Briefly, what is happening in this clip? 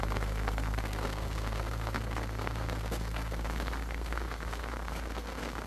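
Steady rain falling, with many fine drops striking, over a steady low hum.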